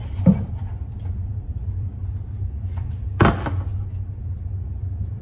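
Two sharp knocks over a steady low hum, the second and louder about three seconds in: a stainless-steel saucepan knocking against a steel kitchen sink.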